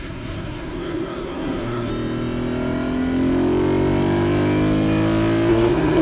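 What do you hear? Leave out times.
BMW car engine accelerating.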